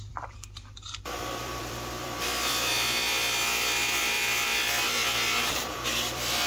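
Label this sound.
bench buffer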